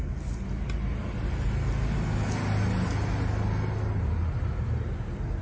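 Low rumbling background noise with a hiss above it, swelling about halfway through and easing off again.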